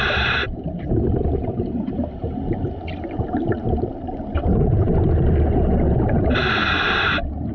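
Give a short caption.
A scuba diver's regulator breathing underwater.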